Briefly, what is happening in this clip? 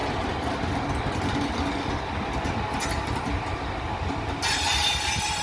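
Indian Railways express train, hauled by an electric locomotive, rolling past at low speed as it pulls into the station, its wheels rumbling and clattering over the rails.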